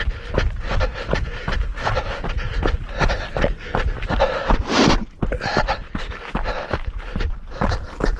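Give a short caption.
Mountain bike descending fast over loose gravel singletrack: tyres crunching and the bike rattling and knocking over stones in a dense, irregular stream of clicks, with a constant low wind rumble on the microphone.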